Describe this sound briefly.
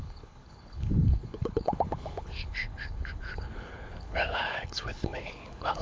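Walking along an asphalt path with the camera in hand.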